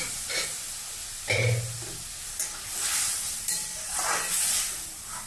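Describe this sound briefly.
Boiled moong dal poured into a hot kadai of fried vegetables and spices.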